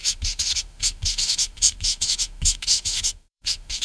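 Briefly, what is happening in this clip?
Marker pen writing.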